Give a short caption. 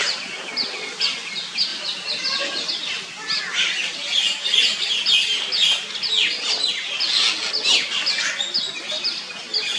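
Birds chirping: many short, high calls overlapping.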